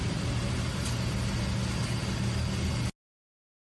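Old Pearson press brake's hydraulic pump motor running with a steady low hum, which ends abruptly about three seconds in.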